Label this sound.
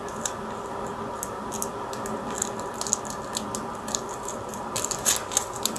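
clicks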